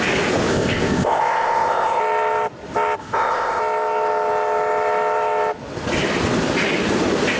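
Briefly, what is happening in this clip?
Heritage passenger train running, a steady rumble with wheels clicking over rail joints, heard from a carriage window.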